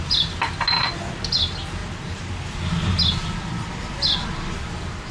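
A small bird chirping in the background, four short chirps each falling in pitch. About a second in, a spoon clinks twice against a ceramic plate.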